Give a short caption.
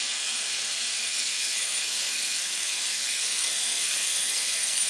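Aircraft jet turbine running steadily.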